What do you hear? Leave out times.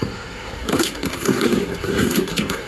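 Plastic action figures and a toy ladder being handled in a toy wrestling ring.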